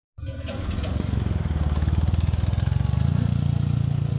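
Small motorcycle engine running as the bike approaches on the road, growing louder from about three seconds in.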